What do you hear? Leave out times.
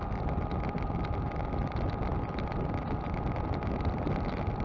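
Motorcycle cruising on a highway.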